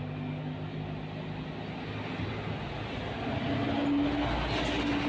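A motor vehicle's engine runs steadily, grows louder to a peak about three and a half to four and a half seconds in as it passes close, then fades.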